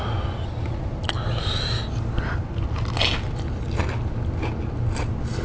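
Close-miked biting into a fried chicken finger sandwich smothered in sauce, then open-mouthed chewing with many short crunchy, crackly clicks.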